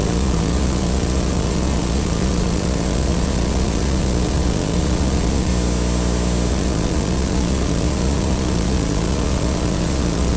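Steady electrical hum with a layer of hiss, unchanging throughout.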